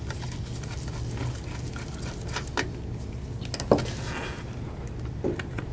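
A few light clicks and knocks from handling the M.2 SSD and its retaining screw inside the opened laptop, the sharpest about three and a half seconds in. A steady low hum runs beneath.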